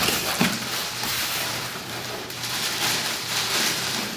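Cardboard shipping box being opened and handled by hand: irregular rustling, scraping and crackling of the cardboard, with a few short knocks.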